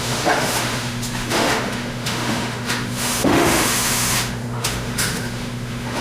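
Sheet-metal knocking and scraping at a fluorescent strip fixture as a metal end plate is handled and fitted onto its channel, with one loud clank near the middle that rings briefly. A steady low hum runs underneath.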